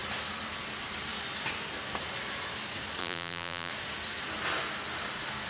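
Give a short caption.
Steady hum and hiss of a running conveyor test line.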